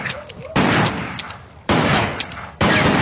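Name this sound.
handgun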